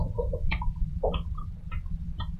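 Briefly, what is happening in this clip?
Close-up eating sounds: a person chewing.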